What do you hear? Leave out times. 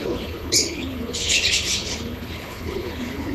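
Many pigeons cooing in a steady wavering chorus.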